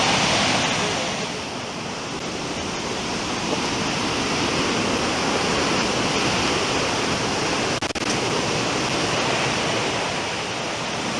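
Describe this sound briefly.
Cumberland Falls.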